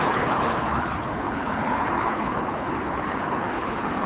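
Steady car noise as a crash-damaged car with a buckled front wheel is driven in reverse to get it off the kerb.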